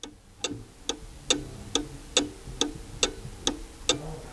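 Cuckoo clock's pendulum movement ticking faintly and evenly, a little over two ticks a second, fading in from silence.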